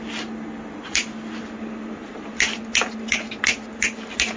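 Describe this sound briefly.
Finger snaps: a single snap.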